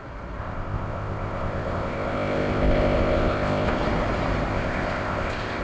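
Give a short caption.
Urban road traffic fading in from silence.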